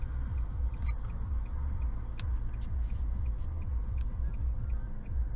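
Low, uneven rumble of wind buffeting the microphone of a scope-mounted camera, with one thump just after the start and a steady faint ticking.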